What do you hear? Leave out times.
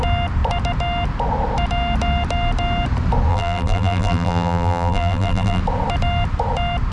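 Morse code (CW) from a small FX-4C SDR transceiver's speaker, a keyed tone inside a narrow band of receiver hiss.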